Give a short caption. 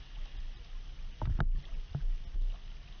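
Water splashing and rushing along the hull of a Kevlar and carbon-fibre sea kayak under way, with irregular splashes.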